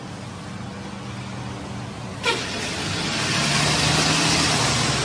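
School bus engine running at a stop with a steady low hum; about halfway through, a sudden loud rushing hiss sets in and continues over it.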